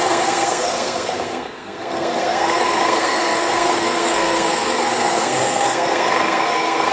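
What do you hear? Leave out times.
Bench belt sander running, its abrasive belt rubbing against a strip of abrasion-resistant canvas held to it in an abrasion test. A high whine sits over a steady grinding noise.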